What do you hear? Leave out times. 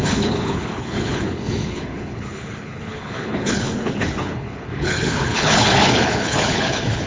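Double-stack container train's well cars rolling past at close range.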